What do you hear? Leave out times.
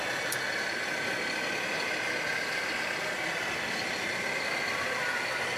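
Steady engine-like running from an RC model truck crane as it is worked by remote control, with a faint steady whine through it.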